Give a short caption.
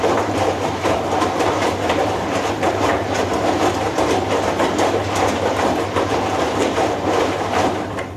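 Hoover Dynamic Next washing machine drum turning in the final rinse.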